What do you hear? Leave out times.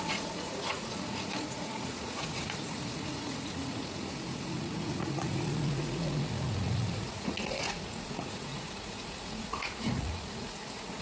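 Paring knife cutting through fresh green beans and a green bell pepper.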